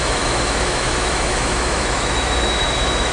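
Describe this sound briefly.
Park Industries Voyager CNC bridge saw running steadily, its arbor spinning the blade with the cooling water on, with a steady high whine over a low rumble.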